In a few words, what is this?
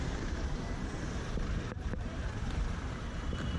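bus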